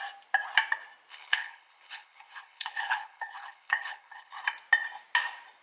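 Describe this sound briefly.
Wooden spoon spreading thick béchamel sauce over chicken in a glass baking dish.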